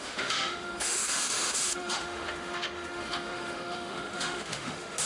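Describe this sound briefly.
Arc welding on a steel square-tube frame.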